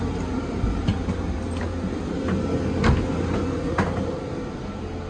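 Steady low hum with a faint steady tone from a 12-volt, 12,000 BTU marine DC air conditioner running and blowing through the cabin vents. A few sharp clicks sound in the middle.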